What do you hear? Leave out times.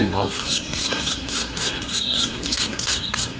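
A metal spoon clinking and scraping against a skillet and a plate as cooked apple pieces are served out, with scattered knocks, a few short ringing clinks and a steady low hum underneath.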